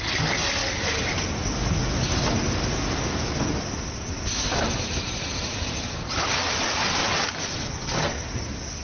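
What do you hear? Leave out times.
Automatic carton side-and-corner sealing machine running.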